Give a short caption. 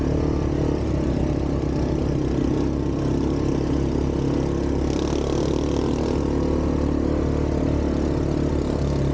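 ATV engine running steadily while riding.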